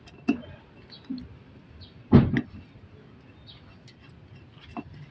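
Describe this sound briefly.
Screwdriver clicking and scraping against the metal housing and internal parts of a truck air dryer as it is taken apart: scattered light metal clicks.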